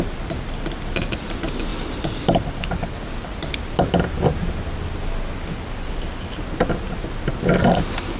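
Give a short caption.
Small metal tools and parts clinking and tapping on a workbench during hand soldering work on a micro quadcopter.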